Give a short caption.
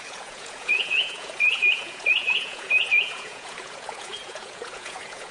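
A small stream flowing steadily, with birds chirping over it in four short bursts of quick repeated high notes.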